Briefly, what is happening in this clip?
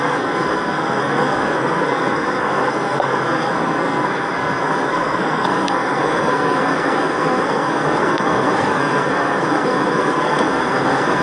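Steady road and tyre noise with engine hum inside a moving car's cabin.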